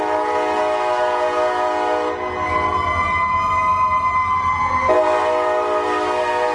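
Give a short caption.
CSX GP40-2 diesel locomotive's multi-chime air horn sounding at a grade crossing.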